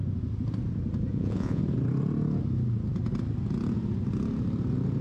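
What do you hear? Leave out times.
Motorbike engines running close by in busy street traffic, with a few light clacks.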